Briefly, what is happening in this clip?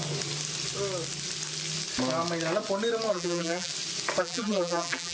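Sliced onions sizzling in hot oil in a nonstick kadai while a spatula stirs them, just after they have gone into the oil. A few short voice sounds come over the steady sizzle.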